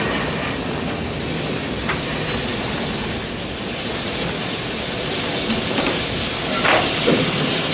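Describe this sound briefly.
A line of coupled steam tank locomotives being shunted slowly past by Austerity 0-6-0ST saddle tank WD 75008 Swiftsure: steady steam hiss with scattered sharp knocks and clanks from the moving engines.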